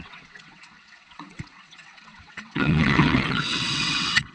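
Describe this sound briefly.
A scuba diver breathing through a regulator underwater.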